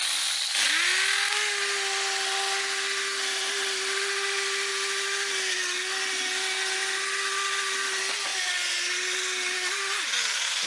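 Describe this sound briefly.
Cheap corded electric drill with a wire brush scouring rust off a steel mower deck.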